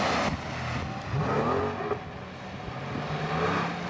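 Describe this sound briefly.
Air-cooled Porsche 911 (993) flat-six revving up and down over and over as the car is drifted, with the hiss of its tyres throwing spray off standing water on the asphalt.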